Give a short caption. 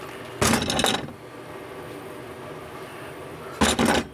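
Steel knife blades clattering against each other as they are laid onto a pile of forged knives: about six short clusters of sharp metallic clinks, with a faint steady room hum between them.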